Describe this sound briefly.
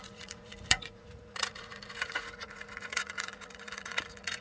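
Clicks, taps and clinks of tools and screws as a perforated steel chassis plate is unscrewed and lifted off a scanner.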